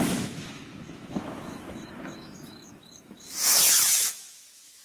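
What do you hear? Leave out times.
Firework rockets from a War Hawk rocket pack being let off one after another.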